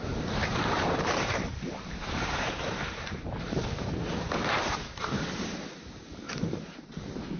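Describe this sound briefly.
Skis sliding and scraping through wet, sludgy snow, swishing in repeated surges, with wind rumbling on the microphone.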